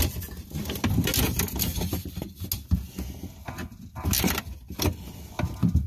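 Irregular metallic clicks, light rattles and knocks from hands handling a homemade gas pedal assembly built from a metal two-hole punch. The sharpest knocks come about four seconds in and near the end.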